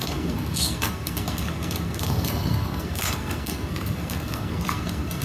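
Handling noise from a toy T-Rex being worked in the hands: scattered light clicks and rubbing, with one sharper click about three seconds in.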